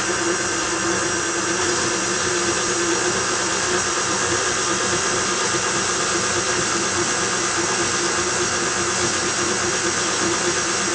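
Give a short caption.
Hobart-built KitchenAid stand mixer running steadily at speed 6, its motor giving an even, unbroken whine as the dough hook turns through thin batter in a stainless steel bowl.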